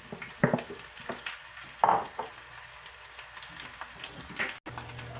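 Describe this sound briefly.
Sliced onions sizzling as they fry in hot oil in a small pan, a steady hiss with scattered crackles.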